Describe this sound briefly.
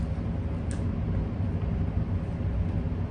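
Eating crab legs at close range: short wet sucking and slurping sounds and small clicks and cracks of shell, scattered irregularly, over a steady low hum.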